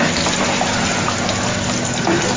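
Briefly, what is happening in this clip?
Curry sizzling in an open steel pressure cooker while a wooden ladle scoops and knocks against the pot.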